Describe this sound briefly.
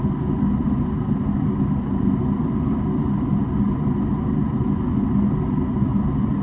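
A steady, unchanging machine hum with a faint constant high tone.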